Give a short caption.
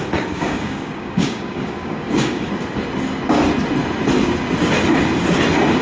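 TGV Euroduplex double-deck high-speed train running past along the platform, its wheels clicking over rail joints.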